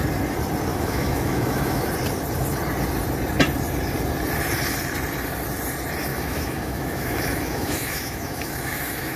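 Gas preheating torch burning steadily, heating the rail ends inside a thermite weld mould to welding temperature before the weld is shot, with wind on the microphone. A single sharp click about three and a half seconds in.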